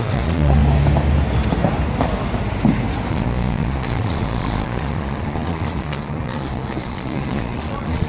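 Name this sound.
outdoor ambience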